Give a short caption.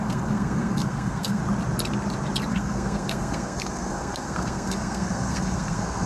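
Steady low hum of a car idling, heard inside the cabin, with small scattered clicks and clinks of eating and bangle bracelets.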